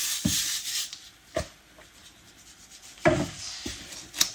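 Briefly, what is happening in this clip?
Hands rolling soft cottage-cheese doughnut dough into small balls on a floured work surface. The hands rub, and soft taps and knocks come at an uneven pace as the balls are set down, with a couple of louder knocks.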